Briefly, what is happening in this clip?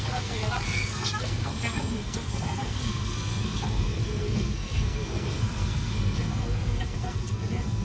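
Car driving in slow traffic, heard from inside the cabin: a steady low rumble of engine and road noise, with faint indistinct voices over it.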